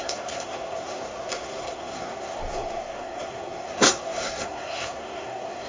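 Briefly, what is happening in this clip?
A tanto-style knife blade slitting the packing tape along the edge of a cardboard shipping box.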